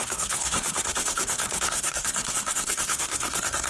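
Side of a pencil rubbed quickly back and forth over thin paper laid on a textured surface, making a texture rubbing: quick, even strokes, several a second.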